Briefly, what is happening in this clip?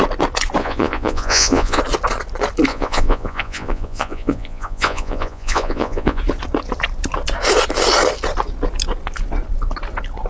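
Close-miked eating of braised pork tail: wet chewing, biting and gnawing of meat and gristle off the bone. It is a dense run of small clicks and crunches, with several longer, noisier stretches.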